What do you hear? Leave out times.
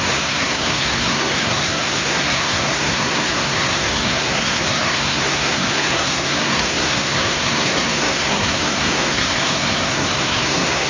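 Heavy rain falling steadily on paving, lawn and leaves: a dense, even hiss that holds at one level throughout.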